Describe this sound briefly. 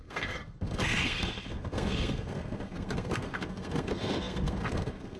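A portable gas camping burner being lit: a series of clicks and knocks as it is handled and sparked, with short bursts of gas hissing.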